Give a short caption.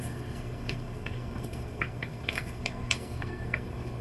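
Scattered small clicks and crackles from a plastic cheese-sauce squeeze pouch with a twist cap being handled and opened.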